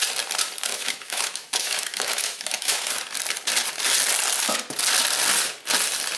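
Packaging crinkling and rustling as items are handled and taken out of a cardboard box, with a few short knocks.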